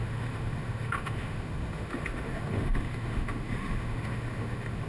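Boat-deck ambience on open water: a low steady hum with a faint wash of wind and water, broken by a sharp click about a second in and a knock about three seconds in.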